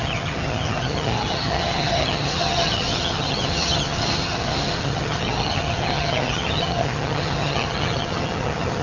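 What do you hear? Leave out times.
Outdoor birdsong: many small birds chirping.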